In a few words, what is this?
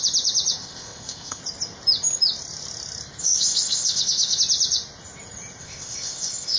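songbird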